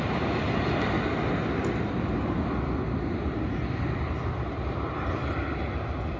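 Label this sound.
jet airliner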